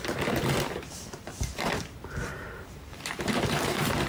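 Plastic vacuum-storage bag crinkling and wool locks rustling as hands pull sections of fleece out of the bag. Soft scattered rustles, a sharper crackle about one and a half seconds in, then denser rustling near the end.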